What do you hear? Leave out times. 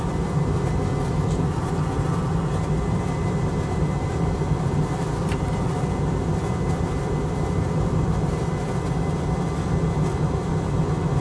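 Steady low machine hum that does not change.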